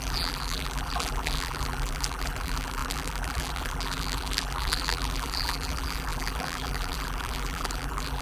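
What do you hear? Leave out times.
Forest ambience.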